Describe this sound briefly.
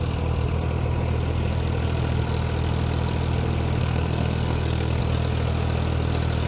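Farmtrac 45 tractor's three-cylinder diesel engine running steadily under load as it pulls a 16-disc harrow through the soil.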